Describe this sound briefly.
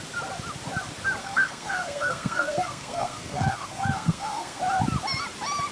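Several puppies whining and whimpering at once, faint, a constant overlap of short high cries that bend up and down in pitch, with a few soft low thumps.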